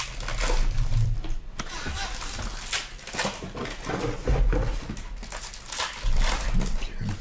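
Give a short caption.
Upper Deck Artifacts hockey card pack wrappers being torn open and crinkled, in irregular spurts of crackling.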